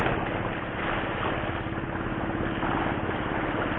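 An engine running steadily with an even, rapid low throb and a constant hum, over a steady hiss.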